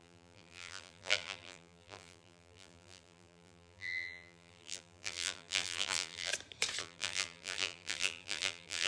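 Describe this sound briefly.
Tarot cards being shuffled by hand.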